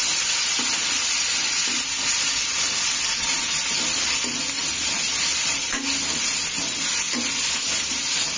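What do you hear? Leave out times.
Onions with ginger-garlic and cumin paste sizzling steadily in hot oil in a metal kadai, stirred and scraped with a metal ladle.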